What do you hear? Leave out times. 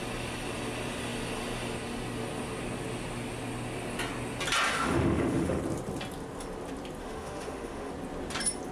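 Working noise on a ship's deck: a steady engine hum under wind and sea wash as the steel Smyth McIntyre sediment grab is brought aboard.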